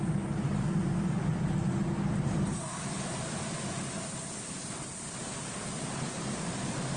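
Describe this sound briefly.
Tammermatic UltraLux rollover car wash at work, heard from inside the car.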